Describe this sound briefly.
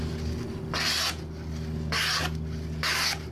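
Kasumi titanium-coated santoku knife slicing through sheets of paper.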